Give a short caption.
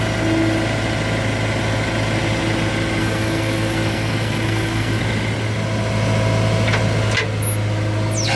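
Diesel engines of a backhoe loader and a farm tractor running steadily at low revs.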